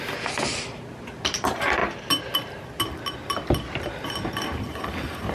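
Powdered sugar poured from a box into a glass bowl with a brief soft hiss, then a wire whisk clinking over and over against the glass bowl as condensed-milk icing is mixed.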